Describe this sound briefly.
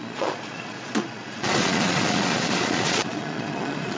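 Liquid pouring into a large aluminium stockpot in several long pours.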